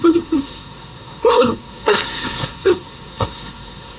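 A woman sobbing in short broken cries, with one longer wail about one and a half seconds in that rises and falls in pitch.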